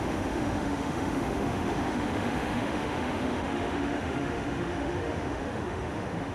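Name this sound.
electric locomotive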